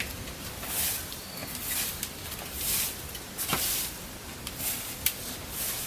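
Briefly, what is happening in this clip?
Soft grass broom sweeping bare dirt ground.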